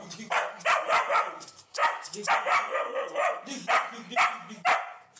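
Young German Shepherd barking over and over, about two short, sharp barks a second.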